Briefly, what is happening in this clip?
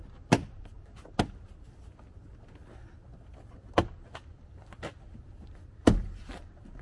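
Plastic door trim panel of a Toyota Tacoma being pressed home, its retaining clips snapping into the door.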